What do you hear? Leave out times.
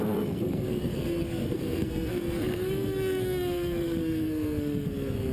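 Kawasaki ZX-10R inline-four engine heard onboard at track pace.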